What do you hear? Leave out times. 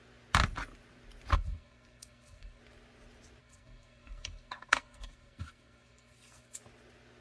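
Scattered handling noises: small clicks, taps and rustling as painter's tape is pressed onto a blue training pistol and small plastic and metal parts are set down on a cutting mat.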